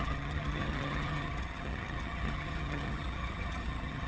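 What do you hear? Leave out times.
ATV engine running with the revs rising and falling as it rides a rough dirt trail, with low thumps and several sharp knocks and rattles from the machine going over bumps.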